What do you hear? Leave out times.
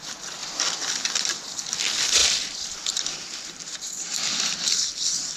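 Gloved hands working a wire rabbit snare around a small tree trunk: faint scratching and rustling of wire and gloves against bark.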